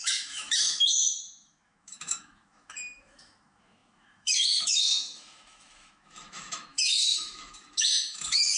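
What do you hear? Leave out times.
Peach-faced lovebirds chirping and squawking: short, high-pitched calls in quick runs.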